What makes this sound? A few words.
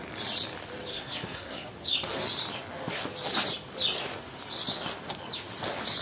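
bird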